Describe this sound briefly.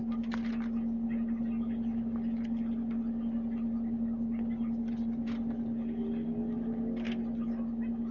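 A steady low hum, with scattered rustling and clicking as a fabric backpack is rummaged through and paper notebook pages are turned.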